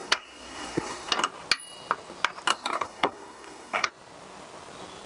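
Metallic clicks and clinks of a socket wrench working the loosened clutch centre nut on a motorcycle engine: a few sharp clicks a second or more apart, with smaller ratchet-like ticks and brief metal ringing between them.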